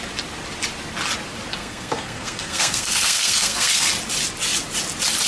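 Hands handling and twisting crumpled brown paper strips, giving irregular rustling and crinkling, loudest in the second half.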